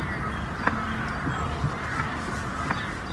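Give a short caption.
Farmyard chickens clucking, with small birds chirping, short repeated calls throughout and scattered sharp clicks.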